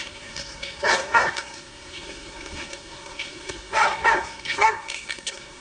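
A dog barking: two barks about a second in, two more about four seconds in, then one more.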